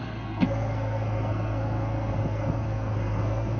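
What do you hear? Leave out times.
Diesel engines of a Massey Ferguson 7250 DI tractor and a JCB backhoe loader running steadily.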